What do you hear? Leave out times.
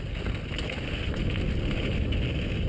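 Mountain bike rolling fast down a rocky dirt trail: wind rushing over the helmet-mounted microphone, tyres on loose gravel and the bike rattling over rocks, with a few sharp knocks. The noise grows louder as the bike picks up speed.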